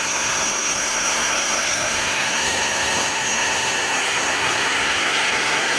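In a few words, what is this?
jet engine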